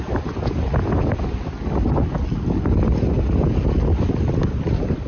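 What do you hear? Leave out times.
Wind buffeting the microphone in uneven gusts, over the sea washing against the shore.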